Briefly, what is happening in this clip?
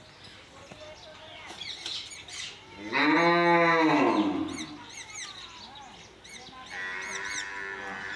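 Cattle mooing: several drawn-out moos.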